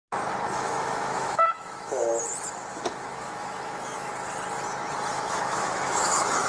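Radio-controlled stadium trucks running on the track, with high thin whines coming and going over a steady outdoor din. A short loud beep sounds about one and a half seconds in.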